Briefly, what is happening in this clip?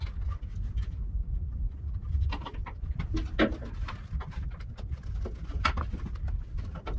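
Scattered clicks and knocks as the tractor's radiator is handled and worked loose by hand.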